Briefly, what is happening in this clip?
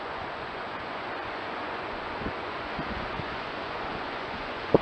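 Steady hiss of wind and rustling, with a few soft taps and rustles in the dry leaf litter from a fox moving through the undergrowth.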